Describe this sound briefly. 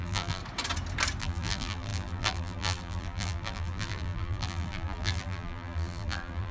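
Road bike being hopped up concrete stairs.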